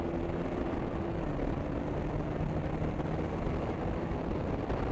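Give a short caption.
KTM Duke 200's single-cylinder engine pulling hard under acceleration.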